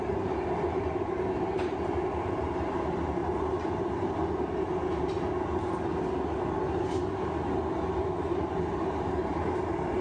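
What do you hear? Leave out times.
Gas-fired glassblowing furnace burners running with a steady, unbroken drone. A few faint light clicks come through it now and then.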